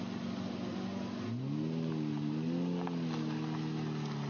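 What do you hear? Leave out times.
Lamborghini Murciélago's V12 engine running at a steady low speed.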